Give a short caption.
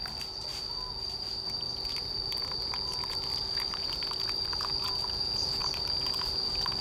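Insects chirring in a steady high-pitched whine, with scattered light clicks and taps.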